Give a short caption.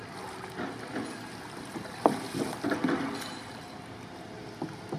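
Water splashing and sloshing around a surfski as it is tipped over and a person slides out into shallow water. There are several splashes.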